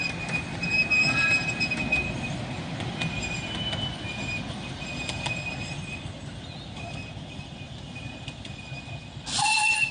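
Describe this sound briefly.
Miniature 10¼-inch gauge steam train running away over the rails, a steady rumble with thin wheel squeal as it takes the curve.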